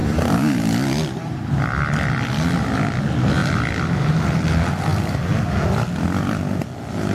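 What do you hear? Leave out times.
Motocross bikes racing past on a dirt track, several engines at once revving up and down as the riders shift and open the throttle, one overlapping another.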